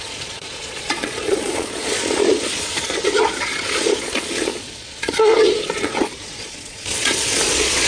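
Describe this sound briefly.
Long metal spatula stirring and scraping chicken and potato curry around a metal pot, with the spiced meat sizzling as it fries.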